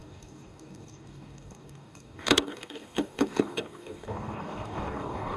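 Several sharp knocks about two and a half seconds in, the first the loudest. About four seconds in, a small electric trolling motor starts and runs with a steady hum and the sound of water churning.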